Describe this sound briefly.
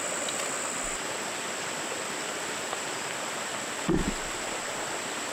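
Steady heavy rain hissing without a break.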